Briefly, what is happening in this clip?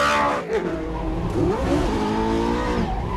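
Ferrari V8 in a drifting Toyota GT86, revving high with its pitch swinging up and down as the rear tyres spin and squeal, over a steady rush of tyre noise.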